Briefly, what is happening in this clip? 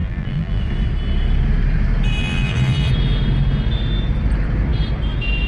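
City road traffic heard from a moving vehicle: a steady engine and road rumble.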